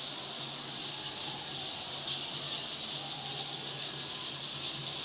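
Many parachico dancers' chinchín rattles shaken together, a dense, loud hissing rattle that pulses in a loose rhythm.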